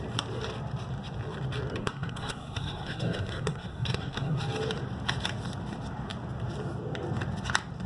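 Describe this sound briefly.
Lined notebook paper being folded and creased by hand: soft crinkling with scattered sharp crackles and clicks as the folds are pressed down, over a steady low hum.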